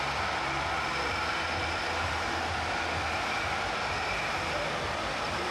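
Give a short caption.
Steady rumbling vehicle noise, the engine sound of a radio-controlled heavy-haulage truck model driving slowly, holding an even level throughout.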